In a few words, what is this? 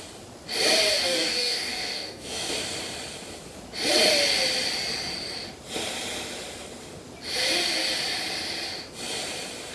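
breathing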